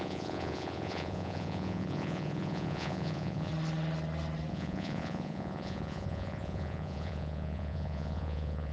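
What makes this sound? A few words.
propeller airplane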